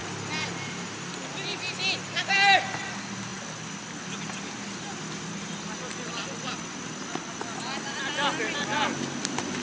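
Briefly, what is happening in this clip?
Football match sounds on a grass pitch.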